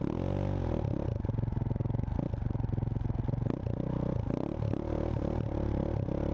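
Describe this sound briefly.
Enduro dirt bike engine revving in repeated bursts, its pitch rising and falling over and over as the bike is worked up rough, rocky ground, with clattering from the bike over the rocks.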